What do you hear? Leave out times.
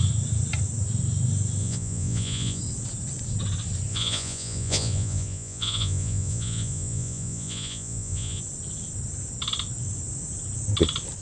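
Insects drone steadily at a high pitch.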